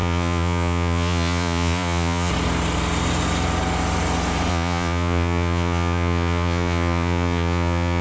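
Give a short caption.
Blockbuster Jr. firewood processor running steadily under load while it splits softwood, the engine droning throughout.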